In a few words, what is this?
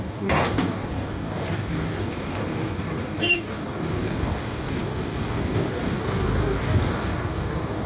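street traffic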